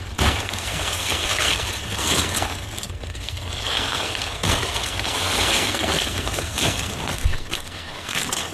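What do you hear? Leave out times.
Sugar cane stalks being cut by hand.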